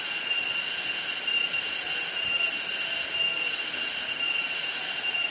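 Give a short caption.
Insect chorus: a steady high-pitched whine with a higher layer that pulses evenly throughout.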